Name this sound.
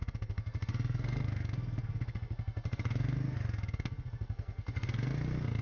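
motorcycle engine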